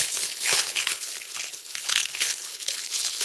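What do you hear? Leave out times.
Clear plastic packaging wrap crinkling and crackling as it is pulled and peeled off a round tin of airgun pellets by hand, in a dense, continuous run of sharp crackles.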